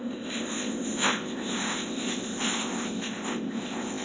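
Soft, uneven rustling of toys being handled close to the microphone, over a steady low hum.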